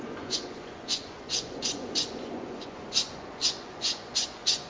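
Quick ink-brush strokes flicked across rough paper, about eleven short swishes in two runs with a brief pause between them.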